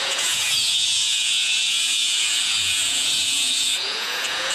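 Angle grinder running under load, cutting through the copper tubes at the edge of an air-conditioner condenser coil: a steady high whine with grinding hiss, its pitch briefly rising about four seconds in.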